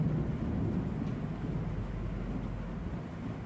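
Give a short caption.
Rolling thunder in several long, low rumbles.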